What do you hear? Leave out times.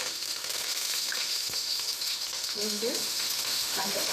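Tempering frying in hot oil in a kadai.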